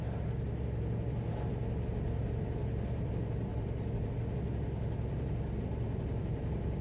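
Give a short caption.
A vehicle driving at a steady speed: a steady low engine and road rumble.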